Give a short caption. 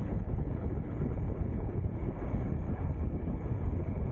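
Triumph Tiger 900 GT motorcycle riding along at steady speed: a constant low rumble of engine and road noise with wind rushing over the action camera's microphone.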